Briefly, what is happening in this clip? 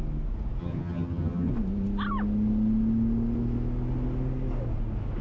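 Nissan Skyline R32 GT-R's RB26DETT twin-turbo straight-six heard from inside the cabin while driving.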